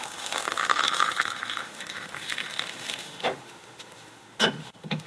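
Water poured from a small pot into a ceramic mug, a steady splashing pour for about three and a half seconds. Then a knock and a sharp clack as the pot is set down, followed by a low, rapid rattling buzz near the end.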